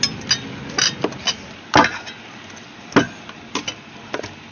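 Sharp knocks and clatters of kitchen utensils against stainless steel bowls and pots, a string of light clicks with two loud knocks about two and three seconds in.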